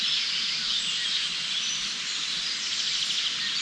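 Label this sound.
birds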